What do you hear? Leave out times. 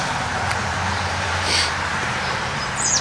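A vehicle going past.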